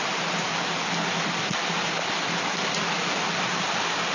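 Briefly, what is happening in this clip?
Steady rain falling, an even hiss.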